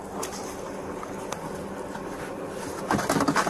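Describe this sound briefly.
Police body-camera audio: handling and movement noise over a faint steady hiss.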